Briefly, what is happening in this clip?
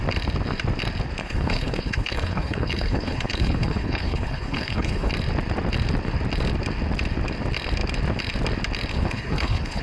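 A racing road bike ridden at speed, heard through the camera's microphone. Wind rushes over the microphone, the tyres hum on asphalt, and the bike clicks and rattles often.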